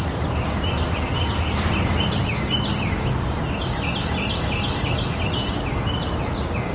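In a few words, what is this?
bird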